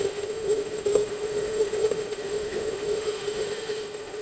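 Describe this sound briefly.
Scuba regulator exhalations heard underwater.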